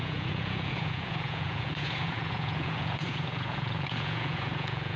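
Wind blowing across the microphone, a steady low rumble, with three short sharp clicks about two, three and four seconds in.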